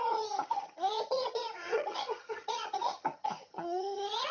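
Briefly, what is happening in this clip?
Baby laughing hard and continuously: runs of short, rapid belly-laugh bursts.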